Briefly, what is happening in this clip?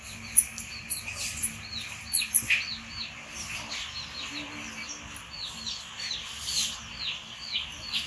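Birds chirping in the background: many short, high, falling chirps throughout.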